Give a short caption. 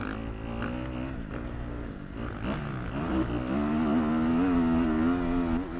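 Motocross bike engine heard from a helmet camera while riding, revving up and falling back again and again as the throttle opens and closes, loudest in two long pulls.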